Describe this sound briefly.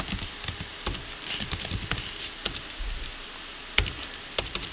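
Computer keyboard typing in irregular bursts of keystrokes, with short pauses between them.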